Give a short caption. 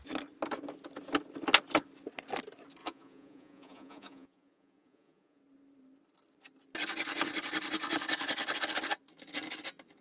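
Hand work on a beech block: scattered clicks and knocks.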